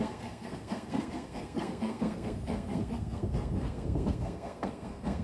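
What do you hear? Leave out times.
Steam-hauled passenger train running along, heard from an open carriage window: wheels clattering over the rails under a steady rush of noise, with the hiss of the locomotive's steam.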